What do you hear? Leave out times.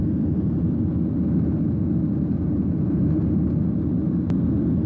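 Jet airliner cabin noise during the climb after take-off: the engines and rushing air make a loud, low, steady rumble, heard from a window seat over the wing.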